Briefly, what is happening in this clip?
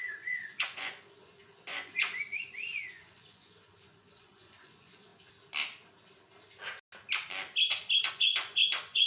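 Javan myna (jalak kebo) calling in a continuous, varied chatter of harsh rasping notes mixed with whistled chirps.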